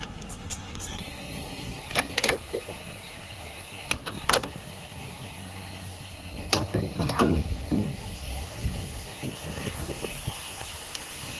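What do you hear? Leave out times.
Refuelling an old full-size Chevy/GMC pickup: several sharp clunks and knocks as the truck and pump are handled, over a steady low hum.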